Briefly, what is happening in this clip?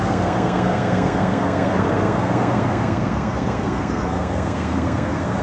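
A steady low mechanical hum over a rumbling noise.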